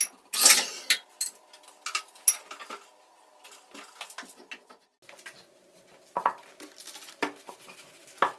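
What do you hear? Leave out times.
Handling noises: scattered clicks, knocks and clinks.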